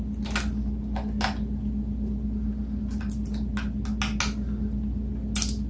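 Scattered light clicks and taps of small hardware as wire terminals are fitted onto a motorcycle's positive battery terminal, about a dozen over several seconds, over a steady low hum.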